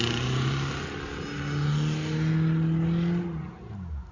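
BMW E36 engine revving while the car slides sideways across a dry field. The revs sag, climb at about a second and a half and hold high, then drop and fade near the end as the car pulls away.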